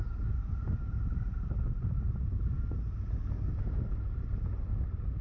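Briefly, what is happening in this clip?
Honda CRF1100L Africa Twin's parallel-twin engine running while under way, mixed with heavy wind rumble on the microphone.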